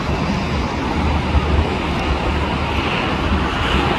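Steady jet engine noise from a four-engine Boeing 747 taxiing across the runway, heard from a distance over a low rumble.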